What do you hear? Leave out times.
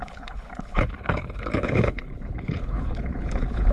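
Underwater sound heard through a camera housing: water gurgling and swishing over a steady hum.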